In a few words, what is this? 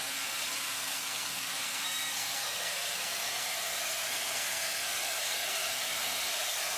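hair dryer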